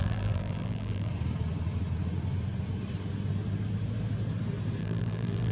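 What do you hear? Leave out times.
Steady low motor hum.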